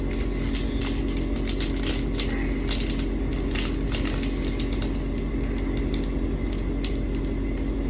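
Plastic sauce sachet being squeezed and crinkled over a plate of noodles, a run of faint irregular crackles and clicks, over a steady low hum.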